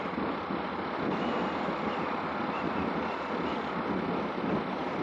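Steady rush of wind and road noise from a motorcycle moving at speed, with no clear engine note standing out.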